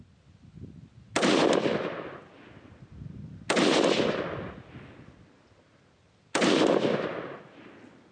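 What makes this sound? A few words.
rifle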